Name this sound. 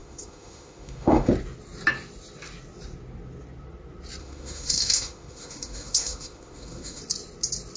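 bowl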